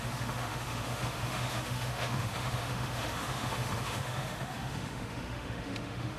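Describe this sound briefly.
Massey Ferguson 397 tractor engine running steadily under load while it drives a rotary tiller.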